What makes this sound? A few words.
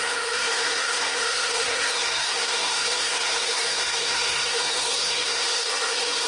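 router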